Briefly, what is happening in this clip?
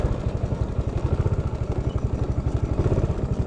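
Small step-through scooter's engine running steadily at low speed on a rough dirt track.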